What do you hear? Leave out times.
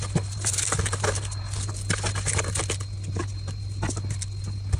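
Crisp red cabbage leaves crackling and snapping as gloved hands pull them apart.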